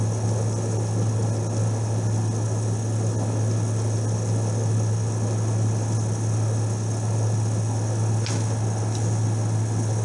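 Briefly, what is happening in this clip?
Steady low electrical hum.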